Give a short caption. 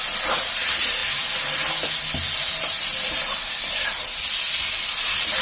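Spiced masala sizzling in hot oil in a kadai as boiled potatoes are stirred through it with a metal spatula. A steady frying hiss runs throughout, with a few light scrapes and knocks of the spatula against the pan. The masala is fully fried down and the potatoes are being coated in it.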